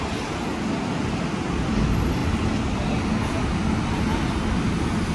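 Steady street traffic noise: a low rumble of cars and engines with no single event standing out.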